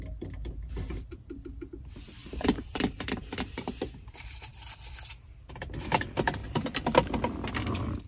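Long fingernails tapping and scratching on a Ford Mustang's interior trim, the leather-wrapped handbrake lever and the plastic center console: quick runs of light clicks at the start and again in the last few seconds, with softer scratching between.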